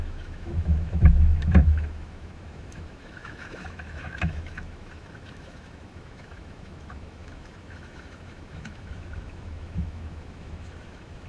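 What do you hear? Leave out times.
Paddle knocking and thumping against a kayak hull.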